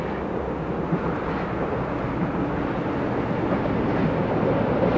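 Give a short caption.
DD51 diesel-hydraulic locomotive with a hopper wagon passing close.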